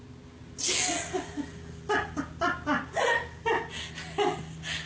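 A person laughing: a sudden outburst about a second in, then a run of short, quick laughs.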